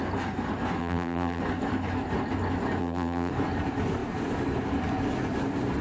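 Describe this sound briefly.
Steady mechanical din of plywood factory machinery running.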